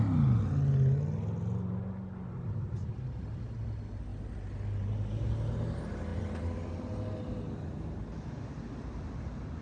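Corvette C8's V8 pulling away, its engine note loud at first, then falling in pitch and fading over the first two seconds into a steady low rumble of engines and road noise.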